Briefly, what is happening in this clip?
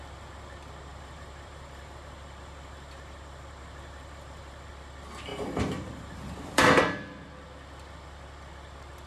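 Steel ramp flaps on a lowboy trailer being flipped up by hand, each landing with a loud metal clang that rings briefly.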